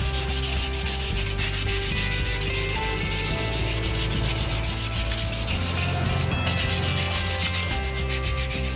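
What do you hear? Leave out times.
Abrasive paper rubbed by hand, back and forth in quick strokes along the rusty steel tubes of a Mobylette AV44 moped frame: a scratchy scrubbing as the rust is roughed up as prep for paint.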